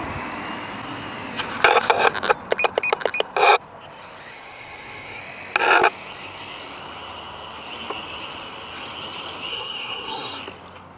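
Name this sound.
quadcopter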